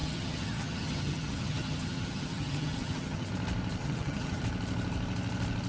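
Chevrolet K30 pickup's engine running steadily at low revs as the truck creeps forward towing a tree.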